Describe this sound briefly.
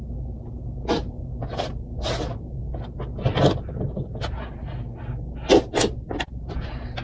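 Cardboard jigsaw puzzle pieces being handled: irregular light clicks, taps and short scrapes as pieces are slid about and pressed into place, over a faint steady hum.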